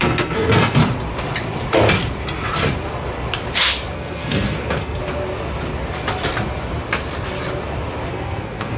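Chevy Volt engine radiator knocking and scraping against the surrounding brackets and plastic as it is worked up out of the car's front end: a few clunks early, the loudest about two seconds in, a sharp scrape near four seconds, then lighter rattles.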